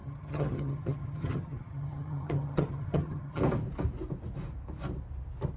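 Metal fuel filler neck being twisted and pushed into the rubber connecting hose on a 1966 Mustang's gas tank: a string of irregular rubbing scrapes and short knocks as the pipe is worked into place.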